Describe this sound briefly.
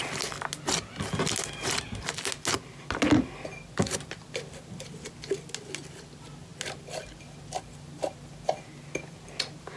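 Pink slime being pressed, poked and stretched by hand on a tabletop, squelching with sharp pops and clicks.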